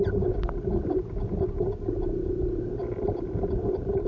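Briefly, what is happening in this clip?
Muffled underwater sound of booted feet moving in a water-filled tub: a steady hum with low rumbling water movement, and scattered knocks as the boots shift against the tub.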